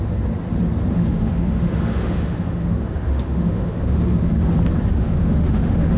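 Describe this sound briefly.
Bus engine running with a steady low rumble.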